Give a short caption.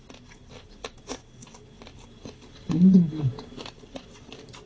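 Close-miked chewing of fried noodles: many small, sharp, wet mouth clicks and crunches.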